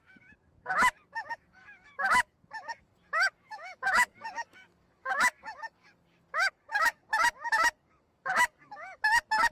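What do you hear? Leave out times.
Geese honking.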